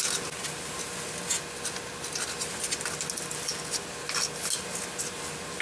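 A thin metal pick scraping and clicking against the dust cover cap on a Mercedes-Benz C-Class automatic transmission's wiring harness connector as the cap is pried off: scattered small sharp clicks and scratches, the loudest just after the start.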